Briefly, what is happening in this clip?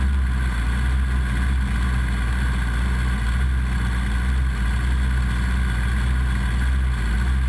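Yamaha YZF-R6 600cc inline-four engine heard close up from the bike itself.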